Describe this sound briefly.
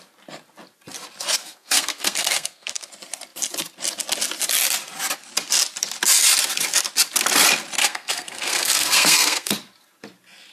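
Stiff clear plastic packaging being handled and pulled apart by hand, with irregular crinkling, crackling and clicking.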